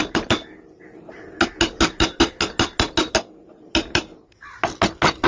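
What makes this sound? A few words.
mallet and chisel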